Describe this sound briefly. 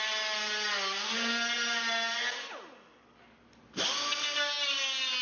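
Small cut-off wheel cutting into steel sheet along a welded seam, a loud whine that wavers in pitch as it bites.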